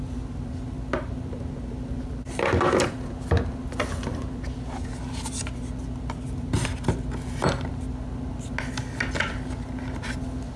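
Handling noises from a cardboard gift box and small plastic makeup tubes: a cluster of knocks and scrapes about two and a half seconds in, then scattered clicks and taps as the products are moved about inside the box, over a low steady hum.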